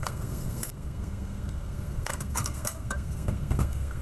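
Back cover of an Acer Iconia tablet being pried off by hand, its plastic clips clicking and snapping loose: a scatter of sharp clicks, thickest in the middle, over a steady low hum.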